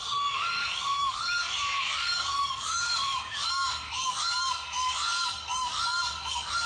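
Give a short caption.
Channel-billed cuckoos calling with loud, harsh, honking calls in repeated series.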